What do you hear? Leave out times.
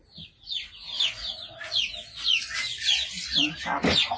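Small birds chirping and chickens clucking in the background.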